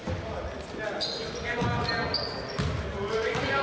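A basketball being dribbled on a hardwood gym floor: several low thuds a second or so apart, echoing in the hall, with short high squeaks and players' voices around them.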